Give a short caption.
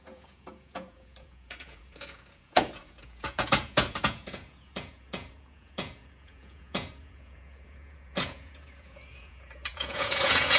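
Steel hydraulic floor jack being worked and lowered under a car.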